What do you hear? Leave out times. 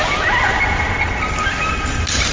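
Opening of a slowed, reverb-heavy remix: wavering, drawn-out pitched calls over a steady low rumble, cut by several sharp cracks.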